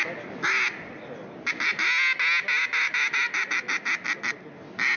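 Double-reed duck call with an acrylic sound block and a stabilized-wood body, blown by mouth: two quacks, then a fast run of about fifteen short quacks, then one more quack near the end. The tone is light, with a hunter's rasp.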